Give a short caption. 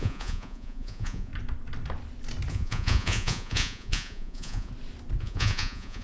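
Irregular clicks and knocks as the two halves of a woven wicker egg swing chair's frame are handled and fitted together.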